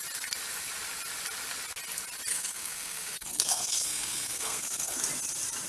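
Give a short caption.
Onion bondas deep-frying in hot oil in a steel kadai: a steady sizzle of bubbling oil.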